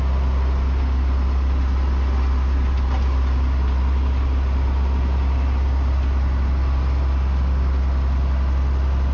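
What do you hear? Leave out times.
Tractor engine running steadily at idle: an even, low drone that holds without change.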